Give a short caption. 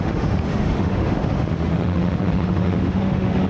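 FPV drone's motors and propellers humming steadily, mixed with wind on the microphone.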